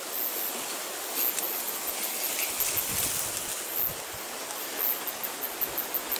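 Long grass and leaves rustling and scraping against the camera as a person crawls through them on hands and knees, a steady scratchy swish with a few soft low knocks.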